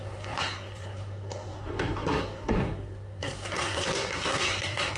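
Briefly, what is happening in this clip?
Dry, brittle dehydrated banana chips clattering and rattling as they are dropped into plastic vacuum-seal bags, with the bags crinkling: irregular clicks and rustles.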